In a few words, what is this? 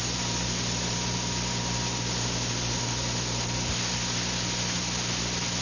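tape hiss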